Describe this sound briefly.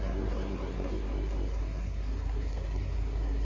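Skid steer loader's diesel engine running steadily under work.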